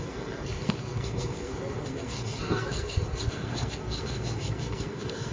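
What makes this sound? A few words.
back scratcher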